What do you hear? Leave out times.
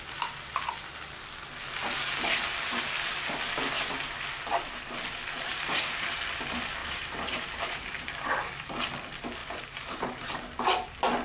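Ground mint chutney sizzling in hot tempering oil in a metal kadai.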